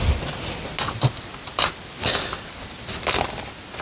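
A few short, sharp metallic clicks and clinks with light handling noise as a spade bit is refitted in a Makita cordless drill's keyless chuck.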